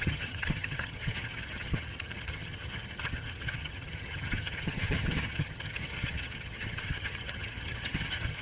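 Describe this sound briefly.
Mountain bike rolling fast down a rocky dirt singletrack: a steady rushing hiss of tyres and riding, broken by frequent irregular knocks and rattles as the wheels hit stones.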